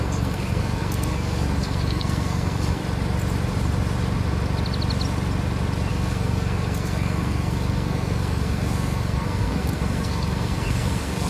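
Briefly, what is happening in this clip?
Steady low background rumble, with short high bird chirps and a few quick trills scattered through.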